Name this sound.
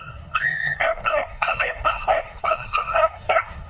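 dog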